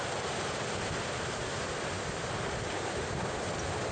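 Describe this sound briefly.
Shore-break waves breaking and foaming on the beach.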